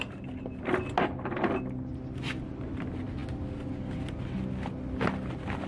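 Plastic clicks and knocks from handling the parts of a Numatic Henry Wash vacuum, whose motor head is off the tub while a bag is fitted, so the machine is not running. There is a cluster of knocks in the first two seconds and one sharp knock about five seconds in, over a steady low hum.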